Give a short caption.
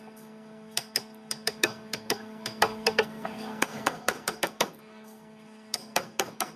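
Quick runs of light, sharp taps, a few at a time, repeated throughout over a steady motor hum.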